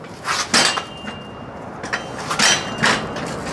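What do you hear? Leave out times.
Metal work-stand frame being unfolded and set down: a dozen or so sharp metal clanks and knocks at uneven intervals, some with a brief ring.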